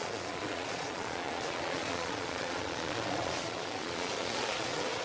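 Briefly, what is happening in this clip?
A field of dirt late model race cars running at speed on a dirt oval, their V8 engines blending into one loud, steady wall of engine noise. Engine notes rise and fall faintly within it as cars pass.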